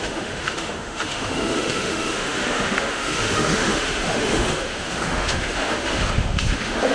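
Small waves breaking and washing up a sandy shore, a steady surf wash. Wind rumbles on the microphone, strongest about four and a half to six and a half seconds in.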